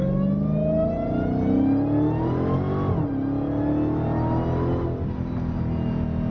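Dodge SRT V8 muscle car accelerating hard, heard from inside the cabin. The engine revs climb in second gear, drop at the upshift to third about three seconds in, and climb again. Near the end they level off as the throttle is released.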